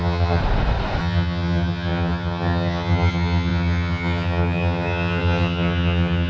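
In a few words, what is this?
jet engine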